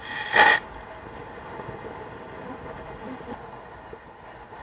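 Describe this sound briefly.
Water rushing and spraying along the hull of a Volvo Ocean 65 racing yacht sailing fast through rough sea in strong wind, a steady noisy rush.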